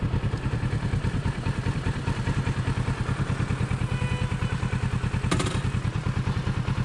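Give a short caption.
Motorcycle engine running with a steady low rumble.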